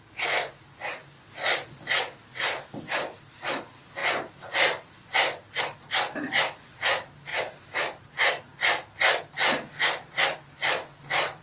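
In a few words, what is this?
dog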